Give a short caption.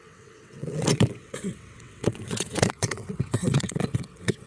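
Hands working on a cordless circular saw.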